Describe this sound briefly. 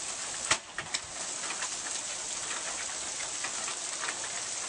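Hail and rain falling on a lawn and pavement: a steady, dense patter dotted with many sharp ticks of hailstones striking.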